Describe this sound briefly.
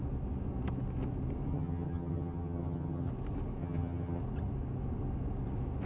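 Car cruising on a highway: a steady low rumble of road and engine noise.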